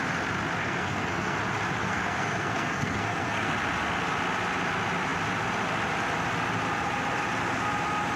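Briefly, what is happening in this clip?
Tractor diesel engine running steadily at working speed, driving a thresher, with the thresher's steady hum and a faint high whine.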